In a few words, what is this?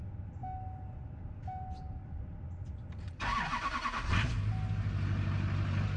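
truck engine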